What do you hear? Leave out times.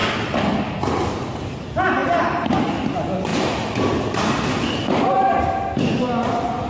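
Badminton rally.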